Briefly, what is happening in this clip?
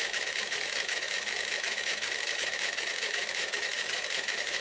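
Many mechanical metronomes ticking at once, their clicks running together into a dense, steady clatter.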